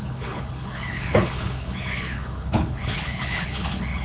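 Birds calling over a steady low hum: two short, loud calls that drop sharply in pitch, about a second and a half apart, with fainter higher calls between and after them.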